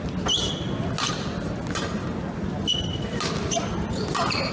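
Badminton rackets striking a shuttlecock in a fast warm-up rally: about seven sharp hits, each under a second apart, with short high squeaks of court shoes on the mat between them.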